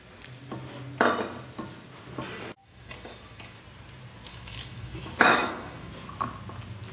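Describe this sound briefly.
A hand mixing and kneading crumbly bhatura dough in a stainless steel bowl: fingers scraping and squishing the dough against the metal, with light clinks of the bowl and two louder knocks.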